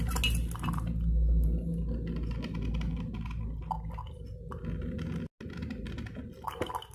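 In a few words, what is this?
spoon and mug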